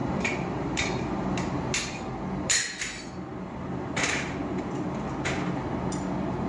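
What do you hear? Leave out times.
Hand hammer striking hot steel on an anvil, the first blows driving a drift through the workpiece.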